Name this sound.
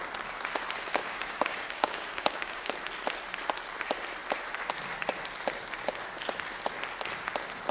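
applause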